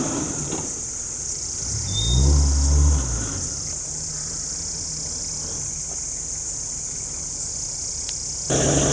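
Steady high-pitched insect chirring, with a brief low sound that rises and falls in pitch between about one and a half and three seconds in.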